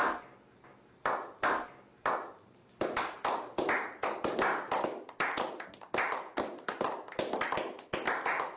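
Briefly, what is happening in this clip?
A slow clap by a small group of men.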